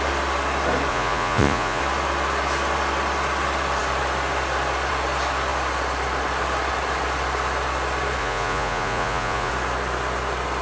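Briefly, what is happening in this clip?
1983 Toyota Tercel's four-cylinder engine idling steadily, just started and run with the radiator cap off to burp air out of the freshly refilled cooling system.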